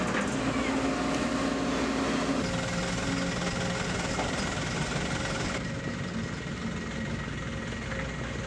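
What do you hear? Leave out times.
Sumitomo SH210 long-reach excavator's diesel engine running steadily, with a couple of sharp metal clanks.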